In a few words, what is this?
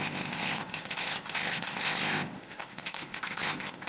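dragster engine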